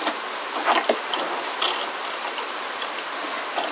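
A few faint, irregular clicks and taps over a steady hiss: a die-cast toy car being handled and rolled along a model track.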